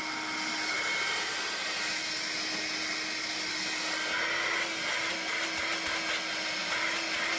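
Vax Air Cordless Lift battery-powered upright vacuum cleaner running steadily on its normal power setting: a constant motor whine over a lower hum and the rush of airflow.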